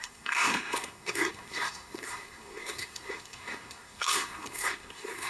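Pringles potato crisps being bitten and chewed: two loud crunching bites, about half a second and about four seconds in, with quieter chewing crunches between.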